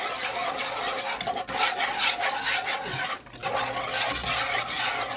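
A whisk scraping and stirring rapidly in a pan, beating flour into butter and pan juices to make a gravy, with a brief pause about three seconds in.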